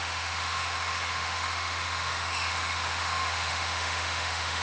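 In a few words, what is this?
tractor engine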